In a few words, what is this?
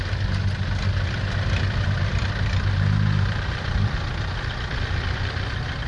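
tractor engine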